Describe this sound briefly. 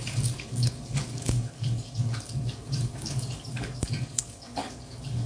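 Small kitchen knife slicing young galangal shoots held in the fingers: irregular crisp clicks as each piece is cut through, over a faint low hum.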